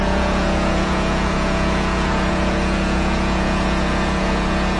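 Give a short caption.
13-horsepower high-pressure sewer jetter's engine running steadily under load while jetting a drain line.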